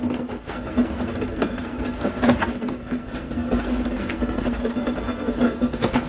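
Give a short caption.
A sheet-metal bending press (press brake) running with a steady motor hum while stainless steel sheet is bent, with scattered metallic clanks and knocks.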